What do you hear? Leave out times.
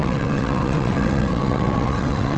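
Off-road enduro motorcycle engine running under way, its engine note coming and going over a steady rush of noise.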